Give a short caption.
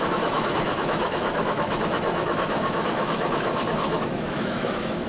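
A pencil shading on drawing paper, heard up close.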